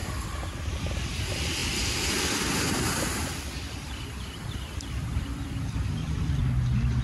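Small waves washing onto a sandy beach: one wash swells and fades between about two and three and a half seconds in, over a constant low rumble. A low, steady engine drone comes in near the end.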